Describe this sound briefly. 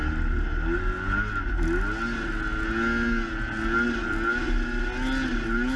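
Snowmobile engine running hard in deep powder, its pitch constantly rising and falling as the throttle works, over a steady high whine.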